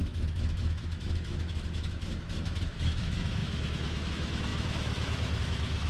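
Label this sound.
car engine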